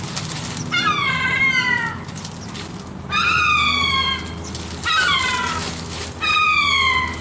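Gulls calling: four drawn-out calls, each about a second long and falling in pitch.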